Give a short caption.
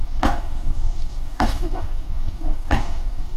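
Steady chopping.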